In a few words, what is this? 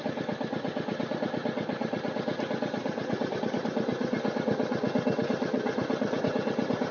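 motorcycle engine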